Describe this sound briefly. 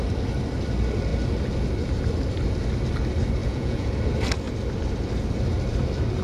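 Cats eating wet food from a metal dish close up: faint, scattered chewing and licking clicks over a steady low rumble of outdoor background noise.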